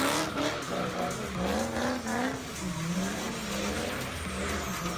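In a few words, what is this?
drift car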